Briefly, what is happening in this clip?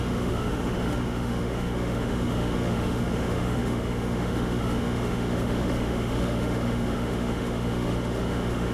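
Steady cabin noise inside a 1990 Toyota 4Runner driving on snow: the heater blower running on high, with engine and tyre noise underneath. It is loud, with a steady hum that does not change in pitch.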